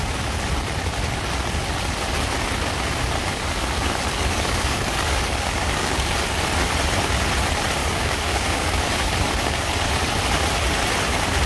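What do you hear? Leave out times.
Thunderstorm heard from inside a tent.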